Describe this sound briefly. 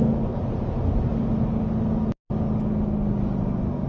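Steady road and engine noise of a car cruising on a highway, heard from inside the cabin.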